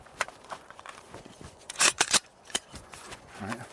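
Sharp metallic clicks and clacks of an AR-15 rifle being handled and loaded, with a louder cluster of clacks about two seconds in.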